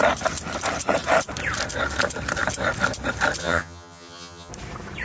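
Stone grinding on a shil-nora: a cylindrical stone pestle rolled and rubbed back and forth over a flat grinding stone, crushing sour spinach stalks into a wet paste, with rapid scraping strokes about three a second. The strokes stop about three and a half seconds in.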